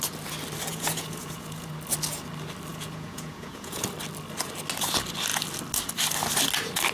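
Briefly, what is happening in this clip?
Rustling and scraping of a nylon knife sheath being handled as a fixed-blade knife is drawn out of it, with scattered sharp clicks.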